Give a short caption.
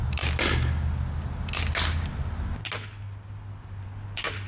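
Daisy Model 74 CO2 BB rifle firing shot after shot, each a sharp pop.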